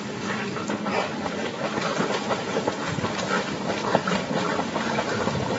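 Two puppies swimming and splashing in lake water, with small dog sounds from them mixed in. The sounds come as a busy, irregular patter of short splashes and noises.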